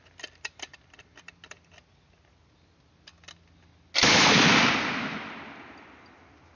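M1918A2 Browning Automatic Rifle firing a short full-auto burst of .30-06 about three and a half seconds in, loud for under a second and then echoing away over the next two seconds. A few faint clicks come before it.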